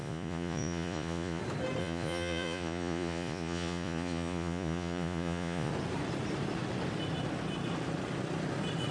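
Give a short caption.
Steady street traffic noise of engines and rumble.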